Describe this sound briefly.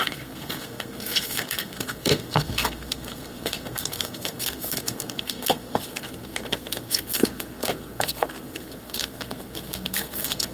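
Trading cards and plastic card sleeves being handled: faint scattered clicks and soft rustles, with a few sharper taps now and then.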